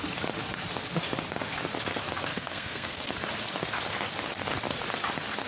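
Steady cyclone rain falling, with many sharp drops pattering on hard surfaces close by.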